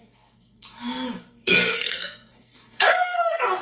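A woman burping loudly, three burps in a row, the last one the longest and loudest, sliding down in pitch.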